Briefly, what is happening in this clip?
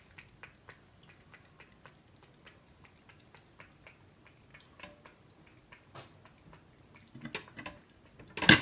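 Cat lapping water from a stainless steel bowl, a run of faint soft ticks.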